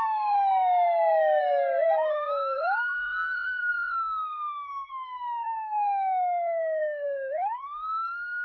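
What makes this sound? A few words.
police siren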